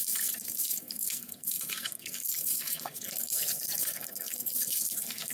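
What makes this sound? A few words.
splashing water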